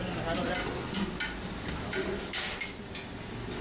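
Metal spoon clinking and scraping against large steel cooking pots and a foil takeaway tray as dal is ladled out, a string of sharp clinks with the loudest about two and a half seconds in.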